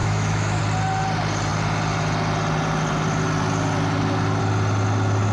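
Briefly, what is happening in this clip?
Swaraj 855 FE tractor's three-cylinder diesel engine working hard under load, pulling a heavy trailer.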